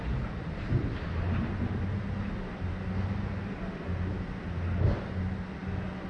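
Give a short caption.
Hyundai YF Sonata engine running at idle with a steady low hum as the car is moved a short way.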